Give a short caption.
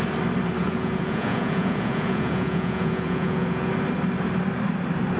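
Tata Hitachi crawler excavator's diesel engine running steadily under working load as the boom and bucket dig soil, a constant low hum with a steady higher tone over it.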